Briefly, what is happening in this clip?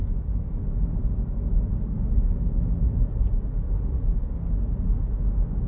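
Car driving at road speed, heard from inside the cabin: a steady low rumble of engine and tyres on the road.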